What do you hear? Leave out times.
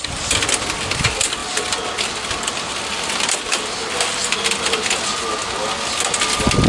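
Rain falling, with many scattered sharp drip ticks close by over a steady hiss.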